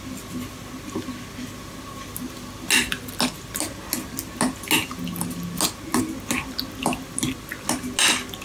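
Spoon clinking and scraping against a glass bowl while wet chopped tomato salad is stirred: irregular sharp taps that begin about two and a half seconds in and bunch together near the end.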